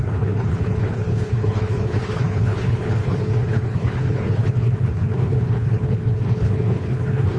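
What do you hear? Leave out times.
Double-stack intermodal well cars rolling past close by: a steady rumble of steel wheels on rail with scattered clicks, and a steady tone running under it.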